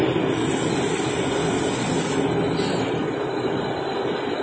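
VMC850 vertical CNC machining center running with a steady mechanical hum and whir, the end mill lifted clear of the part. A high hiss over it fades out two to three seconds in.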